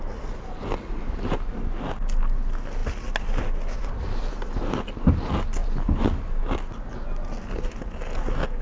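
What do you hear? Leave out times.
Crushed ice being bitten and crunched between the teeth, close to the microphone: a continuous run of sharp, irregular crackling crunches.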